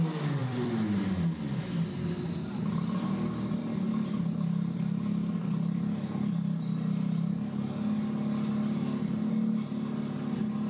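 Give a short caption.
Tuned 450 hp Mazda RX-7's twin-rotor rotary engine idling.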